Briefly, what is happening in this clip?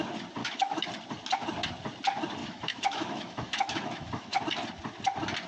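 Old Ruston stationary single-cylinder engine with heavy flywheels running slowly, belted to an irrigation water pump.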